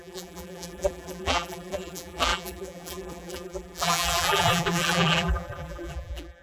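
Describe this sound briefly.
Kitchen clatter: small clicks and clinks of utensils against cookware, two sharp knocks.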